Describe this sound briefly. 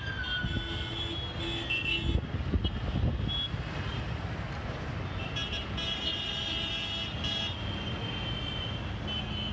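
Dense city street traffic: a steady rumble of engines and tyres with car and bus horns honking on and off, often several at once.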